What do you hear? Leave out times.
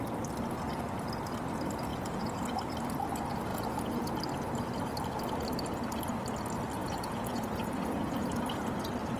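Filtered water running in a steady stream from the spigot of a Berkey Light gravity water filter into a drinking glass.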